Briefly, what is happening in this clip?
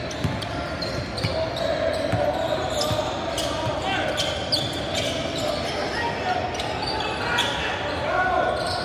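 A basketball being dribbled and bounced on a hardwood gym court during play, with players and spectators calling out and chattering throughout.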